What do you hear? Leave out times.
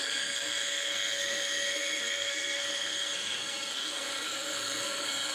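Electric meat grinder running steadily, its motor whining at an even pitch as it grinds minced meat with onions and green herbs through the cutting plate.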